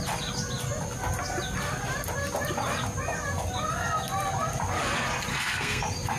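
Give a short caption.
Fischer's lovebirds moving about a wire cage: scattered short chirps and soft chatter, with beak taps and scratching on the wooden perch and brief wing rustles.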